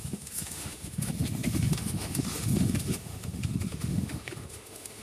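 A donkey pulling a heavily loaded cart over a dirt and sand track: uneven hoofbeats mixed with the low rumble of the cart's wheels.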